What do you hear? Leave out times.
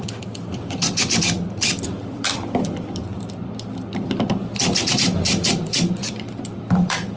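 Cordless screwdriver driving screws out of a hedge trimmer's motor and gear assembly in several short bursts of rapid clicking, with single clicks of metal and plastic parts being handled in between.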